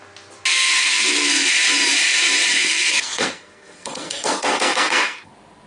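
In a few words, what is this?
drill press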